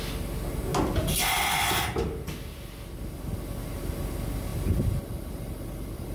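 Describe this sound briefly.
Hyundai Wia KF4600 vertical machining center working through an automatic tool change.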